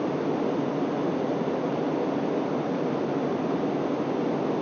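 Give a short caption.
Steady cabin noise inside an Airbus A320 in the climb after takeoff: an even rush of engine and airflow noise heard from a window seat, with no change in pitch or level.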